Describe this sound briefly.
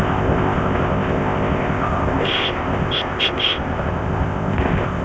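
Steady rush of wind over a helmet-mounted microphone on a motorcycle riding at road speed, with the engine running underneath.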